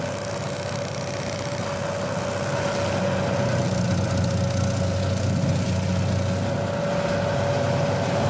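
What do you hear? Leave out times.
Carlton tracked stump grinder running steadily as its cutter wheel grinds into a tree stump.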